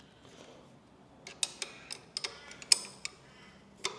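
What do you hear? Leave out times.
Hand tools working the gear-shift linkage of a Yamaha Ténéré 700: scattered light metal clicks of spanners on the linkage rod's lock nuts.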